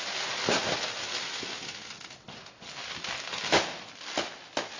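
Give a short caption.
Consumer aerial fireworks going off.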